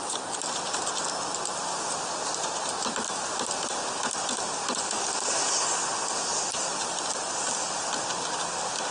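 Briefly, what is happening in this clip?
Small birds, a Eurasian nuthatch and a great tit, pecking at peanuts through a mesh feeder bag: irregular sharp taps.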